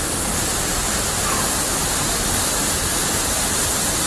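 Waterfall pouring into a pool: a steady, even rush of water. The falls are running high, still swollen after a flood.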